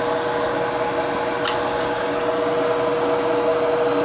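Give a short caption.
Small electric fan running steadily: an even hum with a steady pitched drone.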